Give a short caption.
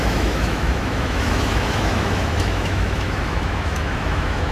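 Steady low background rumble, with a few faint light clicks of spoons and chopsticks against ceramic noodle bowls.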